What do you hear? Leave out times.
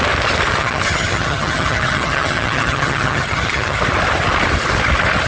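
Passenger train carriage running over the track, heard through an open window: a steady rumble and clatter of wheels on rails with rushing wind.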